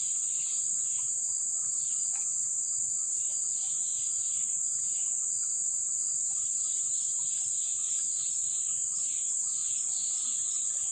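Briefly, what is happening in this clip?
A steady, high-pitched insect chorus, one unbroken drone.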